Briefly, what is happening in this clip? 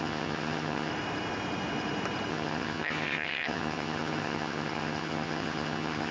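Two Norfolk Southern diesel-electric locomotives idling with a steady hum.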